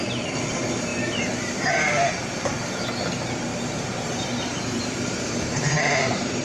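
A goat bleating twice, about two seconds in and again near six seconds in, each a short wavering call, played from a computer over a steady background hiss.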